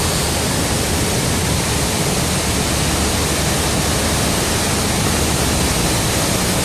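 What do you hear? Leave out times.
Fountain water jets splashing into their pool: a steady rushing hiss of falling water.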